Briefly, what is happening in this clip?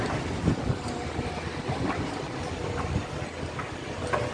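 Building-site noise: heavy machinery running steadily under scattered, irregular metal clanks and knocks.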